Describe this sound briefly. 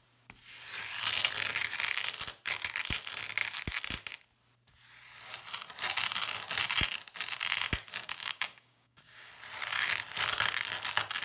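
Packed brown sand crunching and grinding as a clear glass is pressed down through it onto a mirror.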